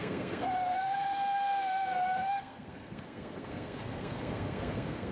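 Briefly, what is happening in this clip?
Steam train running with steady rail noise.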